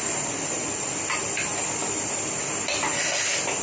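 Mouth sounds of someone tasting food off a spoon: a few small clicks and lip smacks, with a short slurp near the end, over faint room hiss.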